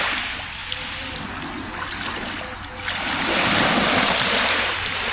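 Small waves washing onto a pebble beach on a calm sea, the hissing wash swelling twice, about three and a half seconds apart.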